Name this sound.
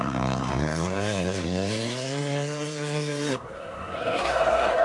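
rally car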